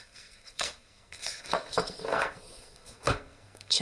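Tarot cards being drawn from the deck and laid out on a wooden table: a few sharp taps about a second apart, with a soft sliding rustle between them.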